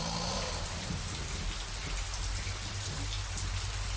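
Steady rain falling over a constant low rumble, swelling briefly in the first second.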